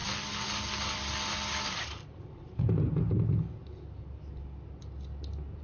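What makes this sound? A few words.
electric screwdriver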